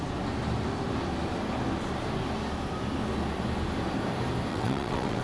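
OTIS 2000 bottom-drive traction elevator car travelling in its shaft: a steady low rumble of the ride.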